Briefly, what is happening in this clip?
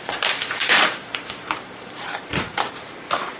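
A mail package being worked open by hand: irregular crinkling and crackling of packaging, with a few louder rips and crunches.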